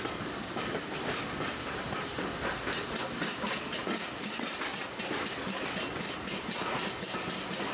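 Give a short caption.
Steam-hauled train moving slowly over pointwork and rail joints, the wheels clattering and knocking.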